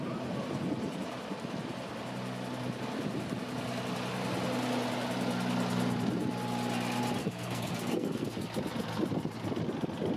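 Vintage cars driving slowly past over cobblestones, a steady low engine note with tyres rattling on the setts; the engine note fades about seven and a half seconds in.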